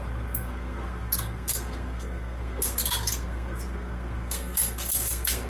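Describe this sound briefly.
Scattered light clicks and taps, like small objects being handled, over a steady low hum.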